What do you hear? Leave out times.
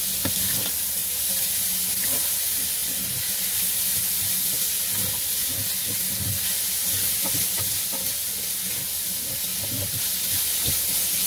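Diced ham and vegetables stir-frying in a honeycomb-textured wok: a steady sizzle, with a spatula scraping and tapping against the pan throughout.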